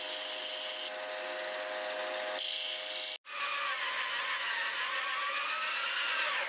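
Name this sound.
disc sander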